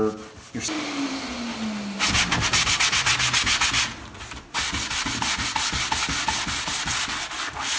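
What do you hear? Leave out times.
Hand sanding an oak cabinet door with a sanding pad: quick back-and-forth abrasive strokes that stop briefly a few times. This is the scuff-sanding of the washed door before it is primed.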